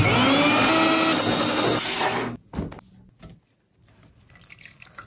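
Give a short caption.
A string of short, separately cut cooking sounds. It starts with a banana leaf being folded and handled.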